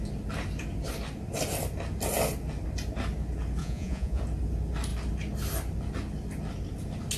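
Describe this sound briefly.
Ramen noodles being slurped and chewed, with a few longer slurps among many small mouth and chopstick clicks against metal bowls, over a steady low hum.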